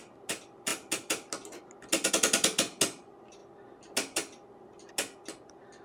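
Detent clicks of a Tektronix 475 oscilloscope's TIME/DIV rotary switch turned by hand through its sweep settings: scattered single clicks, a fast run of about ten clicks in the middle, then a few more near the end.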